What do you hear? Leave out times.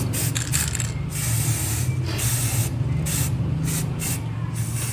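Aerosol spray-paint can spraying.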